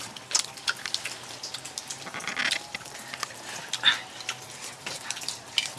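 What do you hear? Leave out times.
Close eating sounds: irregular small clicks, crackles and smacks of someone chewing and picking at cooked snake and snake egg by hand from a bowl.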